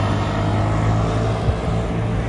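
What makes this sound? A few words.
engine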